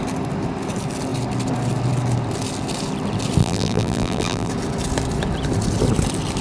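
Plastic wrapper on a toy tube crinkling and crackling as it is peeled and torn off by hand, with many small irregular crackles throughout.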